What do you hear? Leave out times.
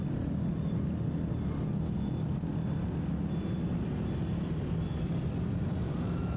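An engine running steadily nearby, a continuous low rumble with no change in speed.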